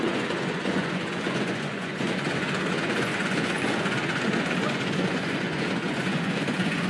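A 1/8th-scale miniature steam train on 7¼-inch gauge track running past, a steady mix of locomotive exhaust and running noise.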